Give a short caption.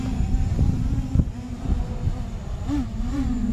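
7-inch FPV quadcopter's motors and propellers buzzing in flight, the pitch wavering and swooping with the throttle.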